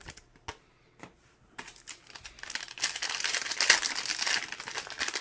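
A foil wrapper on a Panini Prizm football hobby pack being torn open and crinkled by hand. A few light handling clicks come first, then the crinkling starts about one and a half seconds in and grows louder.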